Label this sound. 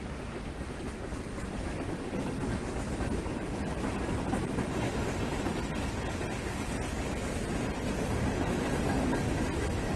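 freight train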